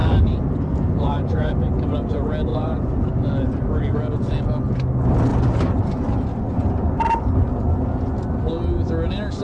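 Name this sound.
car interior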